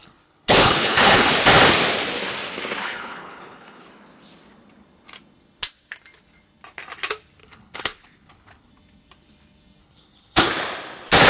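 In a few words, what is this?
rifle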